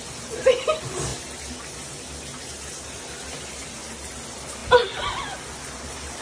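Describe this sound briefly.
Shower spray running steadily into a bathtub.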